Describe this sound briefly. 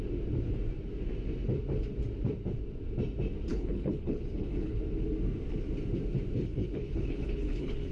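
Alstom Coradia LINT 41 diesel railcar running, heard from the driver's cab.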